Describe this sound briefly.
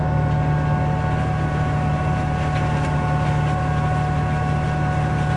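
Case Puma tractor running with its PTO driving a flail hedge cutter.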